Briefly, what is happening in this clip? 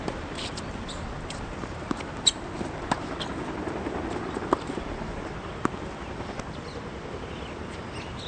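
Tennis ball struck by racquets and bouncing on a hard court during a rally.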